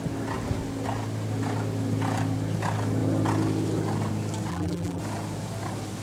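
A horse's hoofbeats in a regular canter rhythm on sand arena footing, a little under two beats a second. Under them runs a steady low hum.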